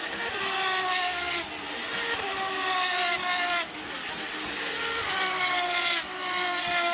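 Formula Renault 3.5 single-seater race cars accelerating hard past the fence, the engine note climbing in pitch and dropping sharply at each upshift, over and over.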